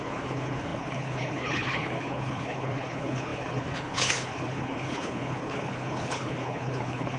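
A cat meows once, briefly, about two seconds in. About four seconds in comes a loud crisp crunch of a bite into a puffy fried cracker, with a couple of fainter crunches after it, over the steady hum of an electric fan.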